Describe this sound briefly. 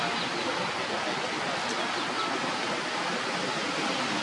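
Steady rain falling on forest foliage, an even hiss.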